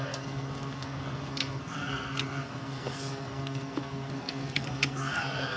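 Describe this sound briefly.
Scattered small clicks and rattles of plastic wiring-harness connectors and wires being handled and unplugged, over a steady low hum.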